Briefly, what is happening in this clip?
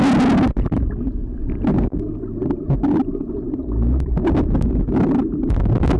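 Spray and splashing on a camera at the water's surface, loud and hissing.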